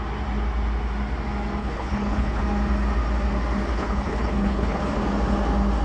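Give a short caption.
Diesel freight locomotive.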